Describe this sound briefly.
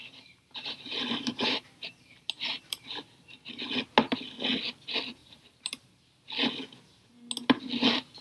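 Irregular scratching and rustling with scattered sharp clicks, in short uneven bursts.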